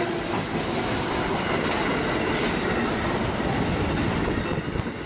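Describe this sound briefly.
Amtrak passenger train's stainless-steel Amfleet coaches rolling past at speed: a steady rumble of wheels on rail.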